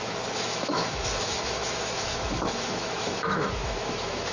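Wooden spoon stirring shrimp paste, shallot and garlic in a stainless steel wok, with a steady sizzle of oil and a few sharp knocks of the spoon against the pan.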